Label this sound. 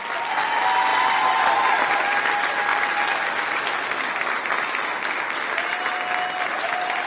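audience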